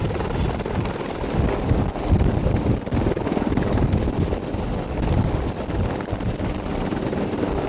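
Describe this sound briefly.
UH-1Y Venom utility helicopter hovering close overhead: a steady rotor and turbine din with a heavy low rumble that surges unevenly, the rotor downwash gusting over the microphone.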